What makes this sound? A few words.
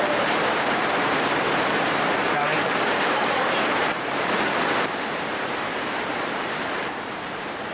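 rain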